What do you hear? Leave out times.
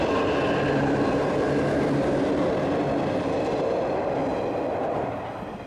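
JR 103 series electric commuter train running on the track, its running and wheel noise building up as it approaches. After a break, another 103 series pulls into a platform.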